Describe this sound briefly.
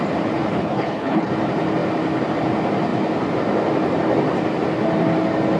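Electric local train running at speed, heard from inside the passenger car: a steady rumble of wheels and running gear with a low even hum.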